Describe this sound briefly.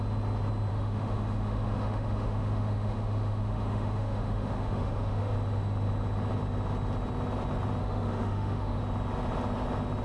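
Cessna 182's six-cylinder engine and propeller droning steadily, heard inside the cabin at approach power on short final.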